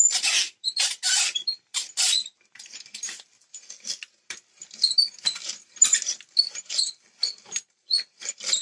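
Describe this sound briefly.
A hand brace turning an auger bit into a wooden board, squeaking and rasping in short, irregular runs of strokes as the bit cuts, with brief pauses between the runs.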